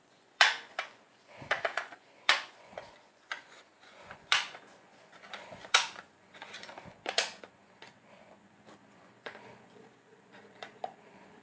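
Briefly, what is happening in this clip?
Compartments and flaps of a Hello Kitty jumbo pencil box being pushed shut and the box handled and turned over. It gives an irregular series of sharp clicks and knocks of hard plastic.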